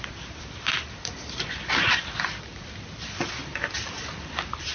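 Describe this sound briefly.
Stiff cardstock panels being folded and pressed flat by hand.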